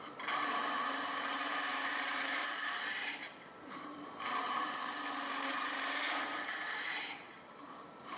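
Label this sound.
wood lathe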